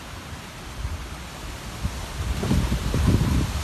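Outdoor background noise: a steady hiss with low wind rumble on the microphone, the rumble growing stronger for about a second past the middle.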